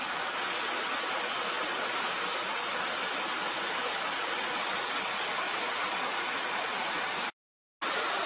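Steady, even rushing hiss, like flowing water, broken by a short gap of total silence about seven and a half seconds in.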